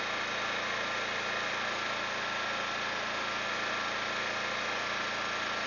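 Champion 5,000-running-watt inverter generator running steadily with no load and the choke fully in, an even engine drone that does not change. It reads about 68 to 69 dB from roughly six feet away.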